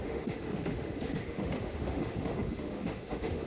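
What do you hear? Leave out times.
Passenger train running along the track, heard from on board beside the coaches: a steady rumble with a fast clickety-clack of the wheels over the rails. A faint high wheel squeal comes and goes.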